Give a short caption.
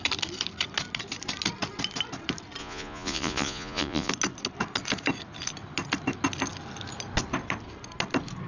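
Dry clay crunching and cracking under a heavy stone pestle pounding it on a stone base, a long run of sharp cracks and crumbling clicks.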